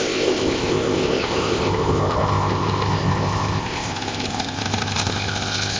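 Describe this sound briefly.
Diesel tractor engines running.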